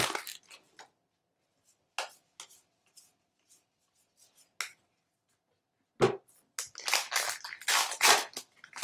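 Baseball card pack opening: the torn pack wrapper rustling, then the cards shuffled and squared up in the hands, with scattered sharp rustles, one thump about six seconds in, and a dense run of rustling for a couple of seconds near the end.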